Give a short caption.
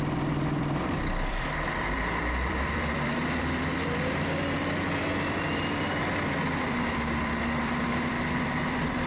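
Scania L113CRL bus's 11-litre six-cylinder turbo diesel running steadily, heard from inside the rear of the bus above the engine.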